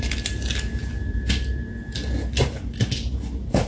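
Plastic toy parts being handled on a table: a few scattered light clicks and knocks over a faint steady hum, the sharpest click near the end.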